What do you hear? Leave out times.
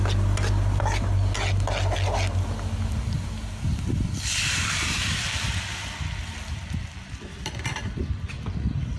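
A spatula scraping and tapping in a steel wok as chopped garlic and chili fry in oil.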